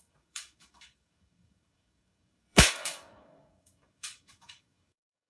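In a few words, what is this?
BB gun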